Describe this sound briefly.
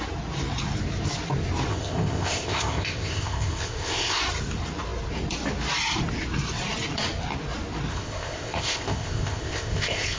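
Hard plastic air intake duct being worked back into place on a Volkswagen 1.4L turbo engine: plastic rubbing and scraping, with a few sharp knocks.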